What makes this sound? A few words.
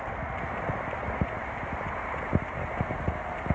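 footsteps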